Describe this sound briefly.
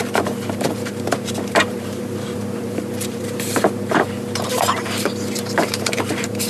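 Paperback books being stacked and slid into place on a bookshelf: scattered soft knocks and taps, over a faint steady hum.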